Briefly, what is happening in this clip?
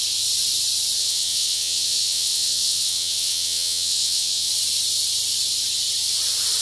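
Steady high-pitched hiss of a forest insect chorus.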